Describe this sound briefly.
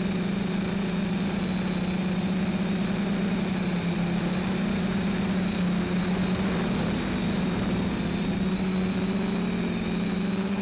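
Alien v2 FPV quadcopter's brushless motors and propellers heard from its onboard camera: a loud steady buzz whose pitch rises and dips with the throttle, with a faint high whine above it.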